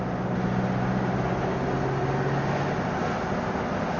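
Steady road noise inside a moving car: engine and tyre noise while driving in city traffic, with a low hum that drops away about three seconds in.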